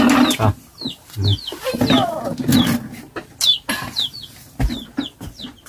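Chickens: chicks peeping in many short, high calls that fall in pitch, with louder lower clucks and a few knocks mixed in.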